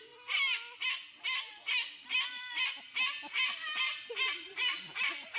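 White cockatoo screeching over and over in harsh squawks, about two calls a second, stopping abruptly near the end.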